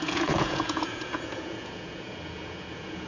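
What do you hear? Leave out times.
1985 Black & Decker 8-cup drip coffee maker brewing.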